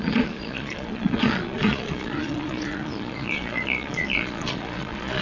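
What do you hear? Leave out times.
Sauce bubbling in a frying pan on the stove, stirred with a silicone spatula, with a few sharp knocks and scrapes against the pan.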